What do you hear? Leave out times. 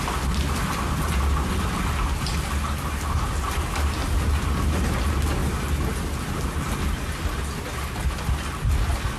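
Steady rain falling.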